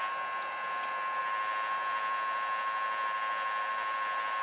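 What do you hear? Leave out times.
Heat gun running steadily: an even rush of air with a steady high whine from its fan motor.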